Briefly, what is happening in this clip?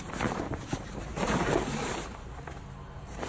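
Heavy-duty fabric patio chair cover rustling in bursts as it is handled and pulled down over a stack of metal patio chairs.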